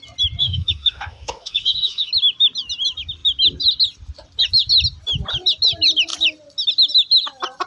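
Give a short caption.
Young chicks peeping without pause in rapid, high chirps, with chickens clucking now and then over them in a few louder, lower calls.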